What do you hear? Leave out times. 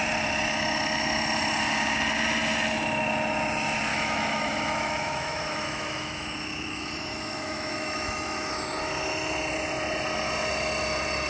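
500-size radio-controlled scale helicopter with an Agusta A109K body in flight: a steady high whine over rotor hum. The pitch sweeps up and down each time it passes by.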